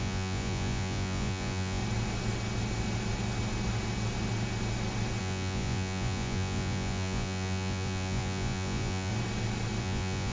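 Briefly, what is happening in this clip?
A steady, unchanging machine drone: an even hiss over a constant low hum, with a couple of fixed high whining tones.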